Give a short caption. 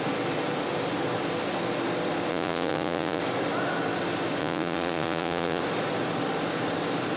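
Plastic packing-strap production line running: a steady machine drone with several constant hums, while the strap winder reels strap onto a spool.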